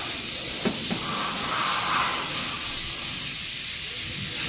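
Steady hiss throughout, with two light clicks about a second in as a thin metal pick works at the lock clip of a Fiat Ducato's concentric clutch release bearing.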